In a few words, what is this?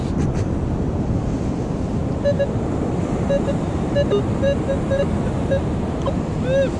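metal detector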